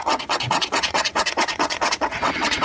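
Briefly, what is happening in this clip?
Scratching off the silver coating of a National Lottery scratchcard.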